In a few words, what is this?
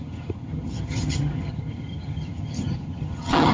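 firecracker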